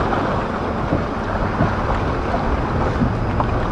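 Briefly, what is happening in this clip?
Small waves lapping against a bass boat's hull, with wind buffeting the microphone.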